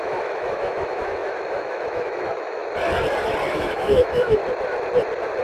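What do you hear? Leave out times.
The SO-50 amateur satellite's FM downlink heard through an Icom IC-2730A receiver: steady static hiss.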